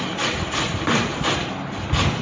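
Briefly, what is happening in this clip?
Peeled mango being shredded on a metal box grater.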